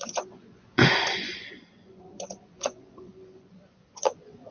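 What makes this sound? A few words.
mouse click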